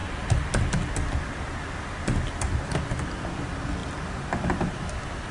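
Computer keyboard keystrokes: faint, irregular clicks, some in quick little runs, as a word is typed into code.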